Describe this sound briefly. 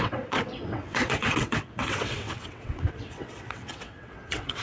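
Paper craft pieces and glossy tape-covered paper pouches crinkling and rustling as hands pick them up and shuffle them, in a run of sharp, irregular crackles with short pauses.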